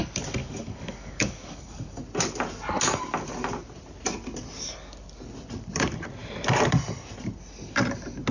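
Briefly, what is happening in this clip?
Lego minifigures being set down and pressed onto the studs of a Lego baseplate, giving irregular small plastic clicks and taps with occasional handling knocks.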